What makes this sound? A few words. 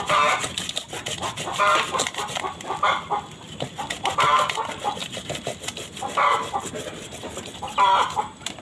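chicken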